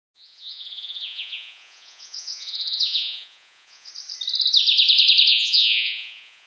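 A songbird singing three quick trilled phrases, each dropping in pitch at its end, faint over a light background hiss.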